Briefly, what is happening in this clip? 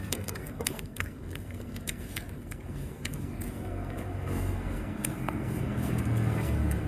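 Close-up chewing and biting of crisp raw fruit, with many short, sharp crunches.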